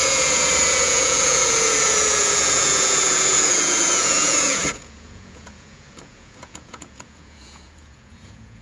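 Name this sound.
cordless drill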